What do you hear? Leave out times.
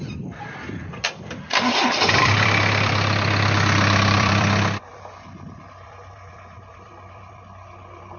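Knocks and clatter in the JCB 3DX backhoe loader's cab.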